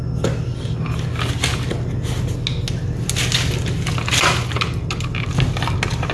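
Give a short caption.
Small metallic clicks and scrapes of hand tools working a wall receptacle: pliers bending wire ends around the terminal screws and a screwdriver tightening them.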